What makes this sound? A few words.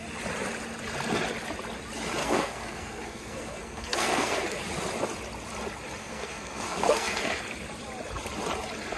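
water waves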